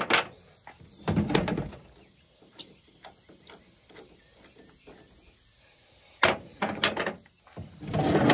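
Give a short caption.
Heavy metal wheel hub and spindle clunking and knocking as it is handled and turned over, in two clusters.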